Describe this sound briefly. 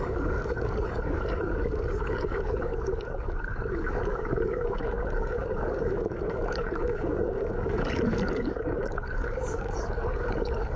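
Steady underwater rushing and water noise picked up by the camera among a group of rough-toothed and Atlantic spotted dolphins.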